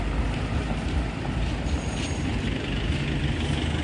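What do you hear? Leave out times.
Street traffic.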